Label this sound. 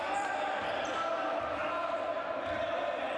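buzzer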